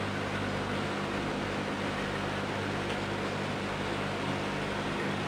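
Aquarium pump running: a steady electrical hum over an even hiss, with one faint click near the end.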